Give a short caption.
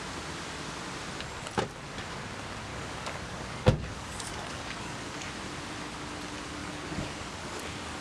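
Car doors of a Honda CR-V shutting.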